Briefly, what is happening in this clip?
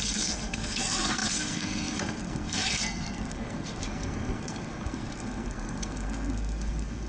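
Ardore gas pizza oven's burner hissing steadily, with a metal pizza peel scraping and clinking against the baking stone and oven mouth in several bursts while the pizza is turned.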